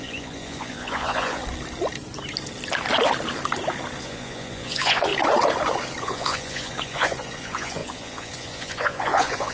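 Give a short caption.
Kayak paddle strokes.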